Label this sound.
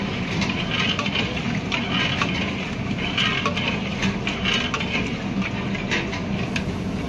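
stirring pot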